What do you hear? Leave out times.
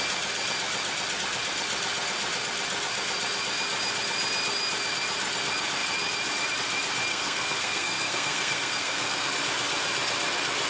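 Four-colour Halm Jet envelope offset press running at speed as envelopes feed through: a steady, dense mechanical clatter with a faint high whine held throughout.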